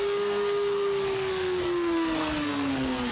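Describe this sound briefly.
Suzuki GSX-R inline-four sportbike engine doing a pull on a chassis dyno.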